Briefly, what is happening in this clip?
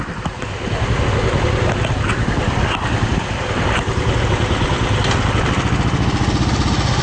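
Royal Enfield Classic's single-cylinder engine idling steadily with a deep low beat.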